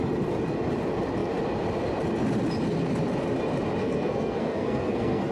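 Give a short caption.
Passenger coaches of a diesel-hauled excursion train rolling past: a steady rumble of steel wheels on the rails, with faint steady whining tones over it.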